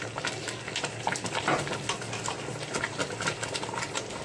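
Thick tomato ketchup simmering in a metal pot, its bubbles bursting in irregular soft pops and clicks, with one louder pop partway through. The sauce has cooked down thick and is almost done.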